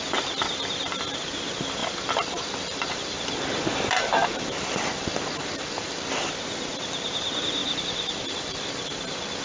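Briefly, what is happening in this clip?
Close handling of camping gear on grass: scattered clicks, knocks and rustling.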